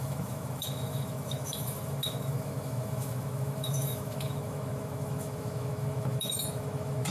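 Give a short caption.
Scattered sharp clinks and taps of a glass jar, a metal ladle and a wire-mesh strainer against a saucepan.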